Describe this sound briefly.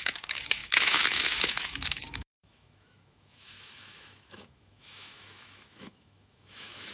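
Hands squeezing and pressing slime and soft clay.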